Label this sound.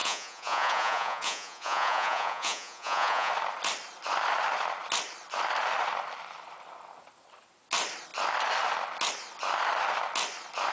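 gunshot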